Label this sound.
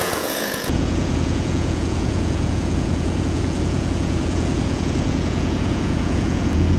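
engine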